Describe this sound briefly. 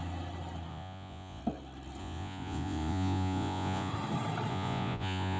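Caterpillar D6R XL bulldozer's diesel engine working under load as the dozer pushes earth with its blade.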